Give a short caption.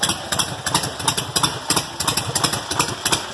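1976 Harley-Davidson XLCH Sportster's 1000 cc Ironhead V-twin idling, a steady run of uneven exhaust pulses.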